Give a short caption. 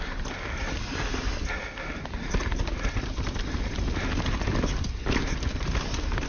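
Mountain bike running down a dusty dirt trail: wind rushing over the microphone, tyres crunching on loose dirt, and a steady rattle of small clicks from the bike.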